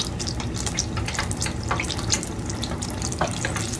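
Battered, cheese-stuffed squash blossom shallow-frying in hot oil in a pan: a steady sizzle dotted with frequent small crackles and pops. The blossom is nearly done, turning light golden brown.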